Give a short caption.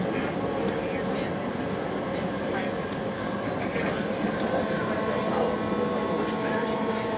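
A BART train car running at speed, heard from inside the car.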